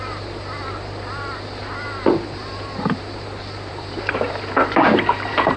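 Crows cawing several times in the background. From about four seconds in comes a quick run of sharp knocks, boot steps on wooden floorboards, louder than the calls.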